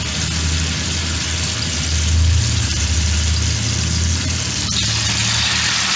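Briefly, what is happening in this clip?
Hot oil sizzling steadily around masala-coated kilanga fish shallow-frying on a cast-iron tawa.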